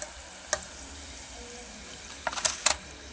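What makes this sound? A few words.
deep frying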